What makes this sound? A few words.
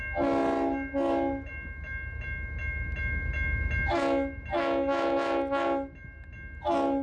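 train horn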